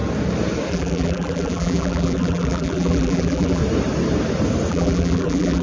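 Steady, loud rushing noise with no distinct events.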